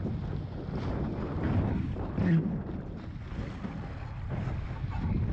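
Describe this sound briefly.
Wind buffeting the microphone over water rushing and splashing along the hull of a Scow Moth sailing dinghy in choppy water.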